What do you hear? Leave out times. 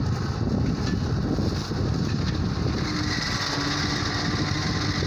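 Tractor engine under load driving a Vogel & Noot TST 300 mulcher.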